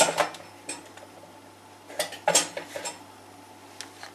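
Hands kneading bread dough on a wooden tabletop, with short sharp knocks and thumps against the table in two clusters, near the start and again about halfway through.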